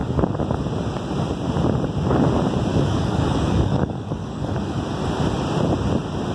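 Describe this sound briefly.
Steady loud rush of a waterfall and the whitewater rapids below it, with wind buffeting the microphone now and then.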